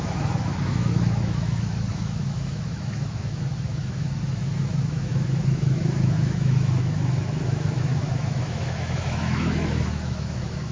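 A steady low engine rumble from a motor vehicle running. It swells briefly about nine and a half seconds in.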